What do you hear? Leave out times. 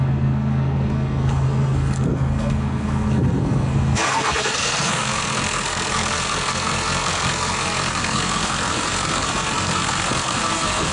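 Ford 7.3L Power Stroke turbo-diesel V8 idling steadily.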